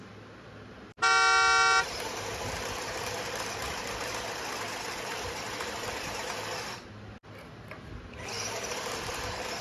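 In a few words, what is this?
RC truck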